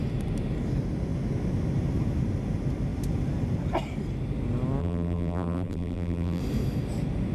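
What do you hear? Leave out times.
Steady cabin noise of an airliner in flight, a constant low rumble.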